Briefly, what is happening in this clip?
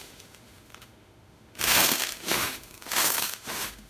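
Crunchy slime full of slushie beads being kneaded and squeezed by hand.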